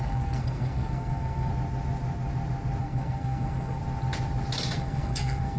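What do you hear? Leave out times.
Steady low machinery hum of a waste-to-energy plant's refuse bunker.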